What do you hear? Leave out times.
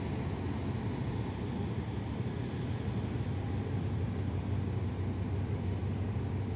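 Diesel-electric locomotive D.4545 running steadily as it stands at the head of its train, a low even engine drone.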